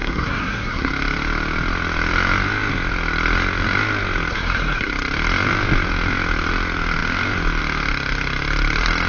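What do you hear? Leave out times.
KTM 525 dirt bike's single-cylinder four-stroke engine running under load on a trail climb, its revs rising and falling with the throttle.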